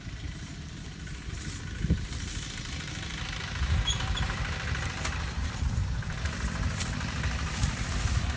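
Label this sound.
hoe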